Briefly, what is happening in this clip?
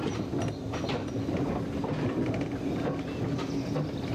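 Steam locomotive moving slowly through pointwork, heard from its own footplate: wheels clicking and clattering over rail joints and crossings amid a busy running rattle.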